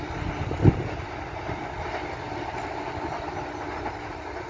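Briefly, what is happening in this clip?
Passenger train running away along the track, a steady rumble of wheels on rail easing slightly as it goes.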